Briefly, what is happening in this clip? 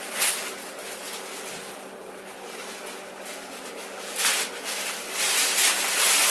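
Clothes and a bag rustling as they are rummaged through.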